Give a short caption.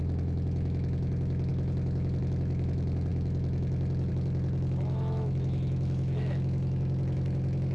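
Mazda Miata four-cylinder engine running through a freshly welded 2.5-inch straight-pipe exhaust on its first test fire, very loud.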